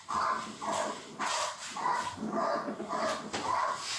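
A dog barking in a rapid, regular series, about two barks a second, at a motionless helper in a protection suit during protection training.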